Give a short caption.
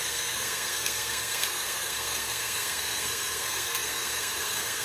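Electric stand mixer running steadily at one speed, beating cake batter over a long mixing time, a continuous motor whir with a steady high whine.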